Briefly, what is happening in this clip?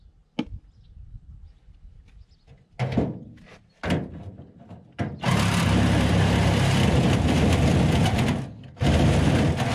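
Reciprocating saw cutting through the thin aluminum hull of an old rowboat.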